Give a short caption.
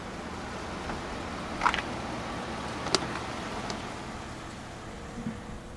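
Outdoor street ambience.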